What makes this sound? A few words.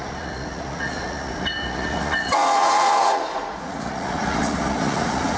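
freight train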